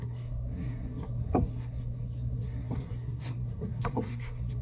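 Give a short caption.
Small brush scrubbing and scratching around a brake caliper piston to clear brake dust: faint irregular scratching over a steady low hum, with a few short high chirps.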